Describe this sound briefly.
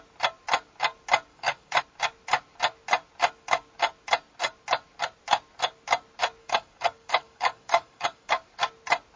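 A clock ticking at a fast, even rate, each tick a sharp click.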